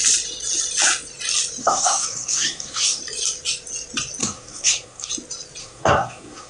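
A wooden spatula stirs and scrapes a chicken and cheese mixture around a black wok, in short strokes about twice a second. About six seconds in comes a single louder knock against the pan, and the stirring then dies away.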